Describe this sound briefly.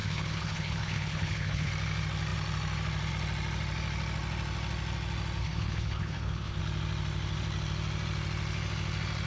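Aprilia Tuono V4 1100 RR's 65-degree V4 engine idling steadily, with no revs.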